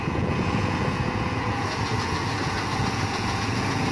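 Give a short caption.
New Holland combine harvester's diesel engine running steadily close by, with a steady low hum.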